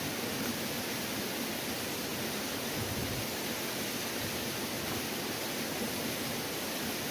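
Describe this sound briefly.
A steady, even rushing noise that does not change and has no separate sounds in it.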